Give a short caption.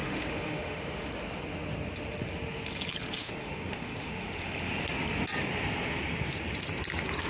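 A wet cast net rustling and shuffling on the ground as fish are shaken and picked out of it, with scattered small clicks and taps.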